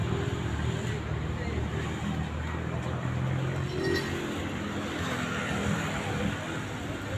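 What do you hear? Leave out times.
Busy street-market ambience: many people's voices over steady traffic noise.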